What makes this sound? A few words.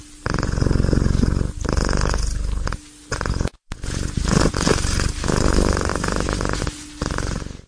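cat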